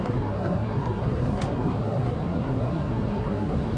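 Steady road, tyre and engine noise heard inside a Peugeot car's cabin while it cruises at motorway speed.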